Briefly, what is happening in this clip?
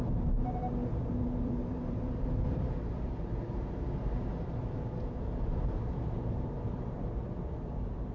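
Car cabin noise while driving in traffic: a steady low road and engine rumble.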